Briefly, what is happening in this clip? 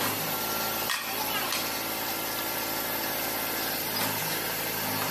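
Mini tractor engine idling steadily.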